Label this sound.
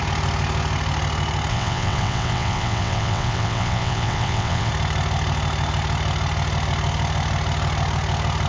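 diesel engine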